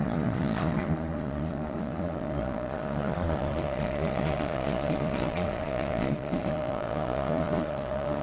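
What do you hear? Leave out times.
CAF articulated electric multiple unit running along the line, heard from inside the car: steady rumble of wheels on rail with scattered clicks over the track and a steady whine under it.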